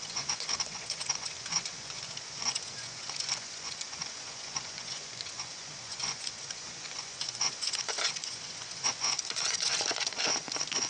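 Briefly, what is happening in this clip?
Crabs clicking and scraping their legs and shells against the wire crab pot and the camera's housing, heard underwater. It is an irregular patter of small clicks.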